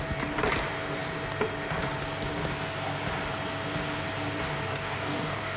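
Treadmill running at walking pace: a steady motor and belt hum with a regular pulsing of footsteps on the belt, and one sharp click about half a second in. The sound cuts off suddenly near the end.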